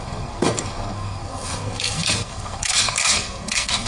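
Handling noise as seized shotguns and boxes are taken from a car boot and laid out: a sharp knock a little after the start, then a run of short clicks and rustles.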